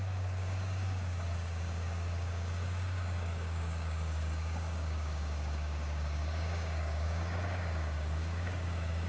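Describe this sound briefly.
Komatsu D51P crawler bulldozer's diesel engine running steadily under load as it pushes soil.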